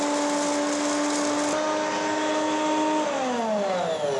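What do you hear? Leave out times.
Orpat Kitchen Platinum 1200 W mixer grinder grinding hard dried turmeric pieces in its steel jar.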